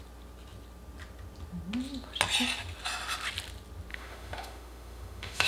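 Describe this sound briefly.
Chef's knife cutting on a cutting board: a few scattered cuts through green onions.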